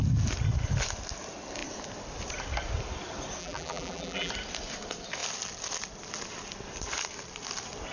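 Footsteps through freshly mown grass: irregular crackling and rustling of cut stalks underfoot, with a few low handling bumps, the loudest in the first second.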